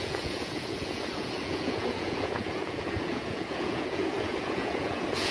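Electric suburban local train (EMU) running along a station platform: the steady rumble and rattle of its wheels on the rails, heard from inside the coach at the open door. A brighter hiss rises near the end.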